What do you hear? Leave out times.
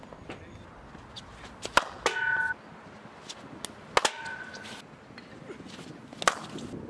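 Cricket bat striking balls in a batting net.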